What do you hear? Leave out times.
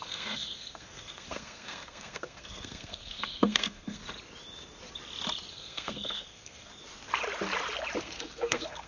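Hollow green bamboo poles knocking and clattering against each other as they are laid side by side and lashed into a raft.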